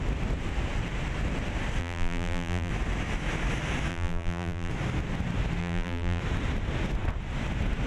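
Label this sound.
rain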